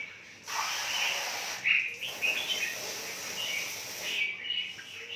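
Many caged birds chirping over the steady hiss of water running from a garden hose into a cage's water dish, which gets louder about half a second in.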